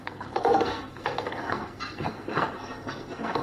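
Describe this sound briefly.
Light clicks, taps and clatter of plastic cups and kitchen items being handled at a counter, as short irregular knocks with a few louder moments.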